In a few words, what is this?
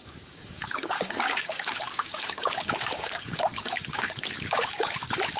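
water sloshing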